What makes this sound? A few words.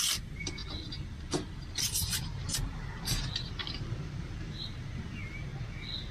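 glass jar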